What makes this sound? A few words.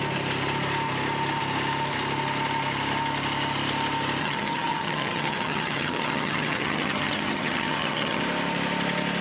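tractor engine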